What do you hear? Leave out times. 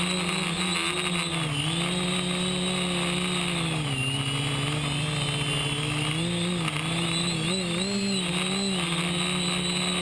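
Quadcopter's electric motors and propellers buzzing, heard from a camera on the frame; the pitch keeps rising and falling with the throttle.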